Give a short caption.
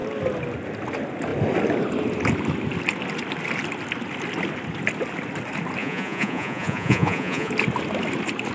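Sea water washing and splashing among rocks on a rocky shore.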